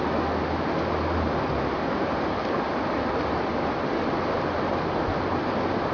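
A fast-flowing stream rushing over rocks: a steady, unbroken noise of white water.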